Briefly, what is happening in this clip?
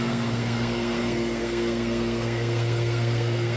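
John Deere E170 riding lawn mower running steadily as it drives across the lawn.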